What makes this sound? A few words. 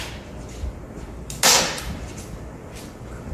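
staple gun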